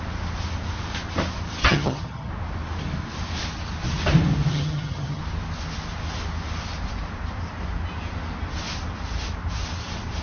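Rubbish being rustled and shifted inside a large wheeled waste container, with two louder knocks a couple of seconds apart and scattered smaller clicks, over a steady low outdoor rumble.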